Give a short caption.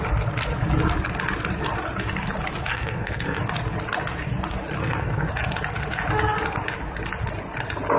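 Pot of rice pulao simmering over a low gas flame: the last of the liquid bubbling and crackling under the rice as a faint, steady hiss with many small pops. This bubbling is the sign that the rice is ready to be covered and steamed.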